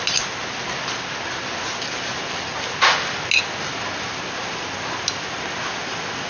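A metal spoon lightly clicking and tapping against a ceramic bowl as seasoning is spooned onto soy-marinated laver: a few quick clicks at the start, two more about two and a half seconds in, and one faint tick a little later, over a quiet room hiss.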